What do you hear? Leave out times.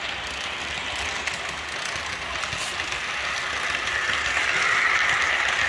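Model train running on the layout's track.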